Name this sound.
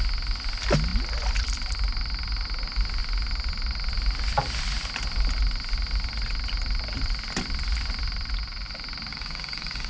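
frogs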